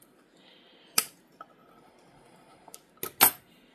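Scissors snipping at the wire ties that hold an orchid to a wooden mount: several short, sharp clicks, the loudest near the end.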